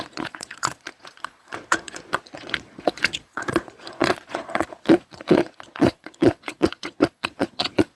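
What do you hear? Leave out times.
Close-miked chewing and crunching of a chocolate spoon coated in chocolate pudding: a quick, dense run of small crisp crunches.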